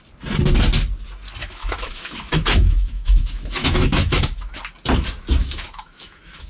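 A large OSB sheathing panel bumping and scraping against the wood stud framing and rafters as it is lifted and shimmied up into place, with several separate thumps.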